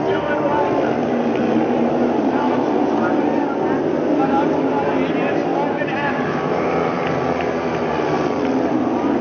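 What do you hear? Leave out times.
Speedway motorcycles racing on a dirt oval, several engines running at once with their pitch rising and falling as the riders throttle on and off.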